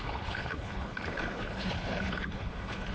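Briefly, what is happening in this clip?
Wind buffeting the microphone and water sloshing around a kayak, with a few sharp splashes from a hooked fish thrashing at the surface beside the hull.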